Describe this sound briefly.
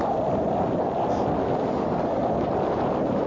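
Canadian Coast Guard hovercraft running, its engines and propeller fans making a loud, steady drone.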